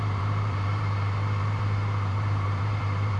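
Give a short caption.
Single-engine light aircraft's piston engine and propeller droning steadily as heard inside the cockpit, a strong low hum that holds constant in pitch and loudness.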